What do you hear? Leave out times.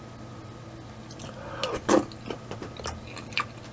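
Ramyeon broth slurped from a spoon.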